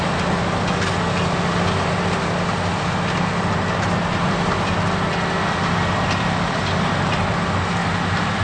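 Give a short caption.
Diesel-powered grain-harvest machinery running steadily, with a continuous engine drone.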